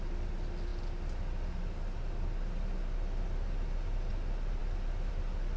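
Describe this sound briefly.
Volvo truck's diesel engine running with a steady deep rumble as the truck is driven.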